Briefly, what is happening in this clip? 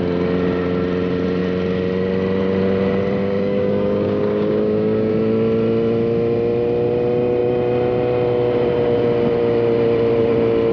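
Vehicle engine running at a steady cruise, its pitch drifting gently up and down with the road, over a steady rushing noise.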